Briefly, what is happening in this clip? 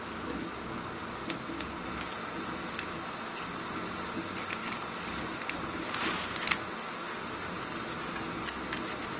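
Soft rustling and scattered light clicks of thin lavash flatbread being folded and rolled around vegetables and cheese by hand, with occasional small taps against a plate.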